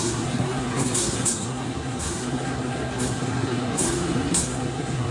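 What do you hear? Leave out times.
CC 203 diesel-electric locomotive idling steadily at a standstill, its engine giving a low, even hum.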